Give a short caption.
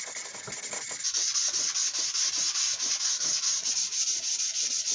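Hand saw cutting through a wooden ash axe handle in quick, even strokes, in several bouts with short pauses.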